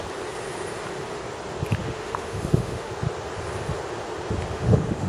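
Wind on the microphone: a faint, steady hiss with irregular low buffeting thumps from about one and a half seconds in, the strongest near the end.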